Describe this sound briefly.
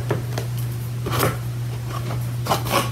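Cardboard pieces handled and pressed together by hand: scattered light taps, scrapes and rustles.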